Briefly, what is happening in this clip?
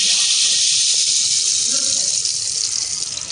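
Palm oil poured from a bottle into a hot stainless-steel pot, sizzling with a steady loud hiss as it hits the hot metal and throws up steam.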